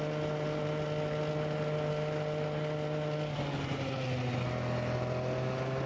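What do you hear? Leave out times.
Motor scooter engine running while under way.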